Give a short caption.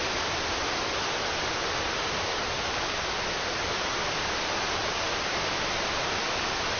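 Rushing water of the River Ogwen's cascades and small waterfalls pouring over rock: a steady, even rush of white water.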